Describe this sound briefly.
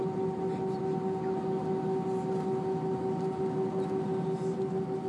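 Cabin noise inside an Airbus A320 taxiing on idling jet engines: a steady hum with one constant mid-pitched tone over a low rumble, wavering slightly in loudness.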